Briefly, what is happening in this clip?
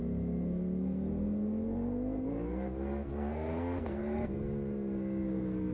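KTM 890 Duke R's parallel-twin engine, fitted with an Akrapovič exhaust, pulling on the road.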